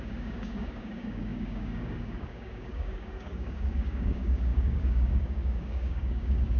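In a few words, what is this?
engine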